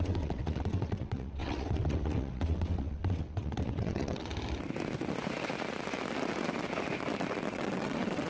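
Fireworks display going off: a rapid run of sharp bangs and deep booms. About halfway through, the booms give way to a dense, continuous crackle.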